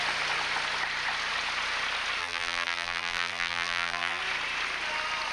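Crowd applauding steadily, fading near the end.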